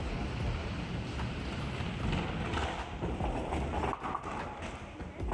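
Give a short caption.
Bowling alley din: the low rumble of bowling balls rolling down the lanes, with many short clattering knocks of balls and pins and people's voices underneath.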